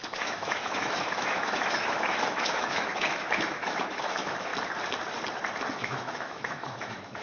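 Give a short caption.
Audience applauding.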